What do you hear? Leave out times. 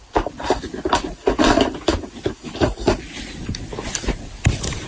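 Irregular rustling and soft knocks of handling noise as the recording phone is moved about, with cloth rustling against it.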